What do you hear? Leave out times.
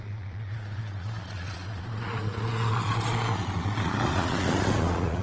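Jeep Wrangler driving past close by on packed snow.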